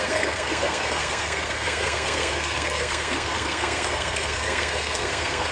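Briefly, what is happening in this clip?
Shallow river water flowing steadily over the riverbed, an even rushing sound.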